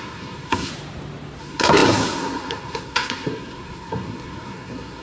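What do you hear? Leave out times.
A series of knocks and clunks from parts being handled on the metal housing of a solder paste mixer.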